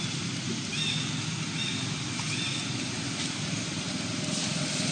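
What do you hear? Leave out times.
Steady low background rumble.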